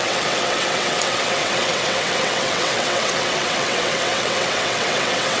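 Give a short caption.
Steady mechanical hum with a few light, sharp clicks scattered through it as small plastic tablet parts and a plastic pry tool are pressed and handled.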